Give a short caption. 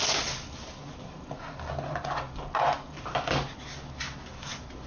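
A hockey card box being unboxed by hand: the cardboard outer box slid off and the black inner box opened, giving a run of sharp knocks, clicks and taps with a few longer scraping slides.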